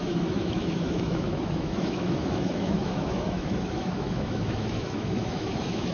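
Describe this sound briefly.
Center-console fishing boat's outboard motor running at speed with a steady drone, over the rush of water and wind.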